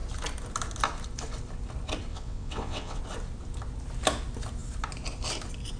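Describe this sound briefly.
Plastic wiring connectors and a wiring harness being handled and plugged together: scattered light clicks and rustles of wires, with a few sharper clicks.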